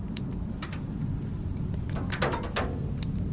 Lithuania, Sirutenai, melting white frost
white frost melts and drips down from the roof
16 December 2011, 13:20